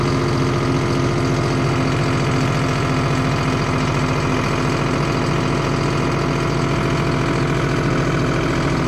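John Deere CRDI tractor's diesel engine running steadily with the throttle set to full. A fault holds the revs down to about 1500 rpm; it was traced to a failing sensor that reports diesel temperature and pressure.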